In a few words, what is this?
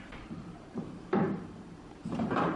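cordless drill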